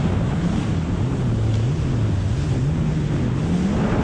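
Yamaha VX Cruiser jet ski engine running at speed, its note rising and falling over and over as the craft rides through choppy waves, with water spray rushing and wind buffeting the microphone.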